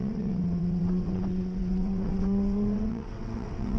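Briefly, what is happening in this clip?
Honda S2000's four-cylinder engine heard from inside the cabin at speed, its pitch rising and falling with the throttle and gear changes.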